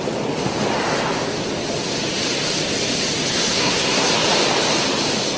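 Ocean surf: a steady wash of breaking waves that swells a little partway through.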